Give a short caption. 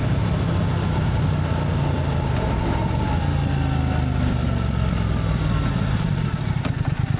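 Triumph Speed Twin 1200's parallel-twin engine heard from onboard while riding. Several times it accelerates, its pitch rising, and in between it drops back off the throttle.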